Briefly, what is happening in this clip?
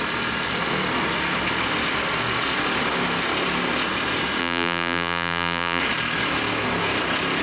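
Excavator-mounted vibratory pile driver running steadily, along with the excavator's engine, as it drives a wooden pile down into the seabed.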